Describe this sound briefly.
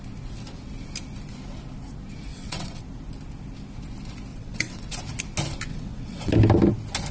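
Close-up handling sounds of small pliers and fingers working a thin wire loop and metal hook on a handmade mandula lure: scattered small clicks and rustles.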